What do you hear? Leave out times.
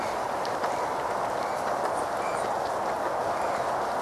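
Footsteps walking on a hard path, a scatter of faint clicks over a steady hiss.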